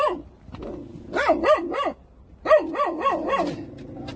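A dog barking in quick runs of short barks, with brief pauses between the runs: one bark at the start, about three around the middle, and about five more before it stops near the end.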